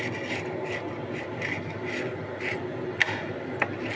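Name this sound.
scraping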